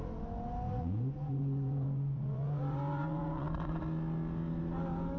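9th-gen Honda Civic Si's 2.4-litre four-cylinder running through a Magnaflow midpipe and Invidia N1 exhaust, heard from inside the cabin. The exhaust note sweeps quickly up in pitch about a second in, then holds a steady, loud drone.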